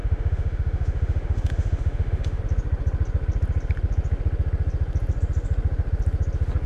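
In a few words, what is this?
motorcycle engine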